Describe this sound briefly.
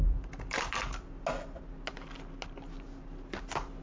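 Kitchen knife chopping on a cutting board.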